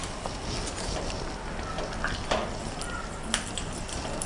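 Cashews frying quietly in ghee in a small saucepan over a gas flame, with a few soft clicks and ticks. A spatula starts stirring them near the end.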